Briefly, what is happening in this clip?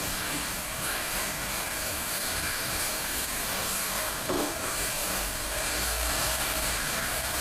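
A piece of marinated pork searing in garlic-and-shallot oil in a nonstick frying pan: a steady, soft sizzle as the meat browns.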